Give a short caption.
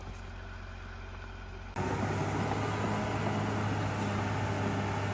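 CAT D6R XL crawler bulldozer's diesel engine running close by.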